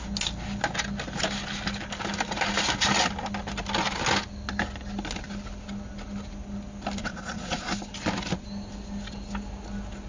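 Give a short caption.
A cardboard toy box being opened by hand: a hobby knife slits the tape seal.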